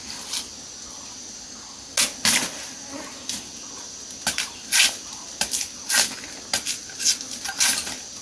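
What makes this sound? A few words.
tapping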